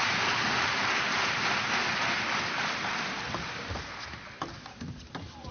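Arena crowd noise dying away, then a table tennis rally: a run of sharp, irregular clicks of the ball off bats and table in the last couple of seconds.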